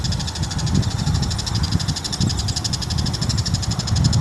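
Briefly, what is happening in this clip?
Male bull-headed shrike giving its alarm call.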